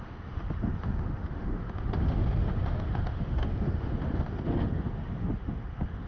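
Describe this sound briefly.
Wind buffeting the phone's microphone in a strong, steady low rumble.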